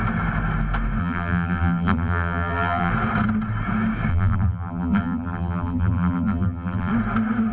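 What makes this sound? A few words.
car engine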